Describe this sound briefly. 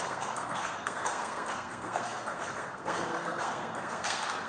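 Table tennis rally: the ball clicking off the rackets and bouncing on the table in quick, irregular succession, in a large hall.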